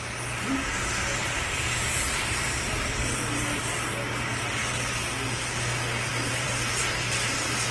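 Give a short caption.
An electrical fault in the street's power cabling arcing and burning up through the asphalt: a steady hissing rush with a continuous low mains buzz underneath.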